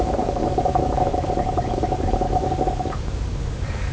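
A hit drawn through a small glass pipe: a steady whistling tone with fast crackling underneath for about three seconds, cutting off when he stops inhaling.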